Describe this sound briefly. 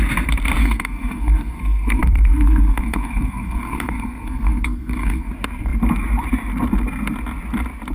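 Wind buffeting the microphone of a camera mounted on a hang glider's frame.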